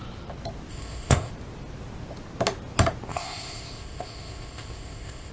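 A few sharp clicks and a brief scrape of a small hand tool working against a plastic model kit part, the loudest clicks a little under one and a half seconds in and twice around three seconds in.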